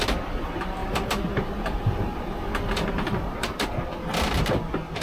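Scattered sharp clicks and knocks from things moving about in a sailing yacht's cabin under way, over a low steady rumble, with a quick cluster of knocks about four seconds in and again at the end.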